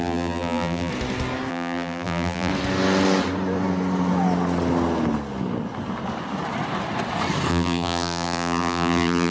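Rally car engines revving hard as the cars accelerate along a dirt stage, several short clips in a row. The engine pitch climbs repeatedly as each car pulls through the gears, falls away about halfway through, then climbs strongly again near the end.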